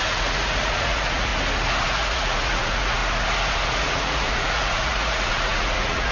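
Very loud, harsh wall of distorted noise, steady and unchanging, filling everything from a deep rumble to a high hiss.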